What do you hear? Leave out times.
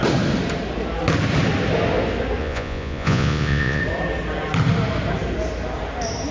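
Basketballs bouncing on a hardwood gym floor.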